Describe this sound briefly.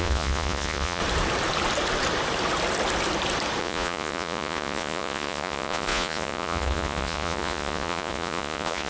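Steady rushing and splashing of water as a fast-moving container ship's bow wave and wash pass close by, with a low hum underneath.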